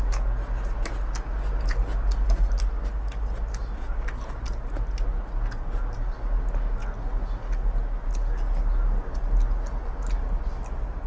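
A person eating close to the microphone: chewing and mouth sounds with irregular sharp clicks several times a second, over a steady low rumble.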